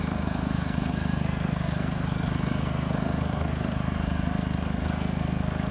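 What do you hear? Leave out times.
Riding lawn mower engine running steadily under load as the mower tows a large boat on its trailer.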